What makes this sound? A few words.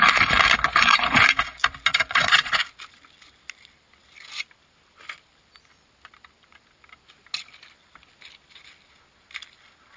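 crab trap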